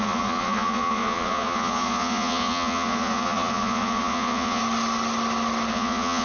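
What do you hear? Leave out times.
Steady machinery hum with several constant tones, as from a motor or compressor running.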